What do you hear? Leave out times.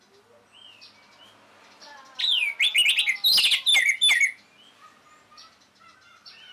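Orange-headed thrush singing.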